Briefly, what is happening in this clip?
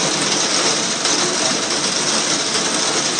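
Heavy rain falling on a translucent roof, heard from the room beneath it: a dense, steady patter of drops that never lets up.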